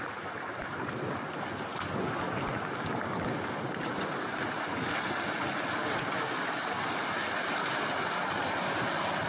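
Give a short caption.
Wind on the microphone over the rushing water of sailboats passing close by, their bows throwing up a wash.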